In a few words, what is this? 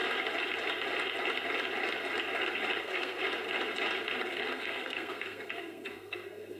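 applause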